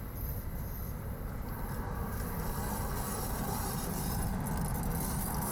Largo Paolo Grassi, 20121 Milano, Italia (latitude: 45.4732 longitude: 9.18265
tram di milano (romanlux) Edirol r-09hr
1/2/2010 h13,30
Italia, European Union